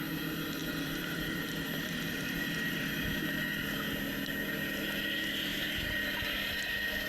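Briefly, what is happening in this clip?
Steady drone of a motorboat engine heard underwater, muffled.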